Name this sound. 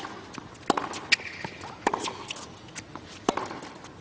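tennis rally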